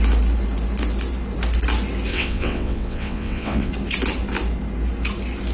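Close-up eating sounds: scattered small clicks and smacks from mouths and fingers as fried fish and rice are eaten by hand off steel plates, over a steady low hum.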